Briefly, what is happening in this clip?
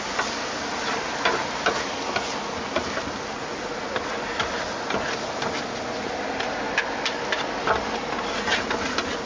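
Sundae bokkeum (Korean blood sausage and pork offal) sizzling in a hot pan as it is stir-fried, with a spatula clicking and scraping against the metal many times over. A steady hum runs underneath.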